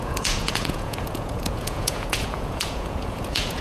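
Wood campfire crackling: sporadic sharp pops and snaps over a faint hiss, the loudest about half a second in and near the end.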